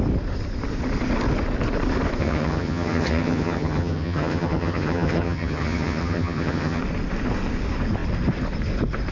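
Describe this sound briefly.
Wind buffeting the microphone as a mountain bike runs fast down a dirt trail, with the tyres rolling over dirt and stones and many small knocks and rattles from the bike over bumps, without a break.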